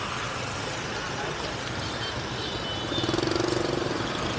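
Steady street traffic noise from passing motor vehicles, with an engine hum growing louder about three seconds in.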